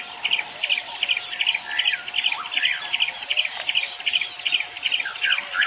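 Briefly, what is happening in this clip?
Birdsong ambience.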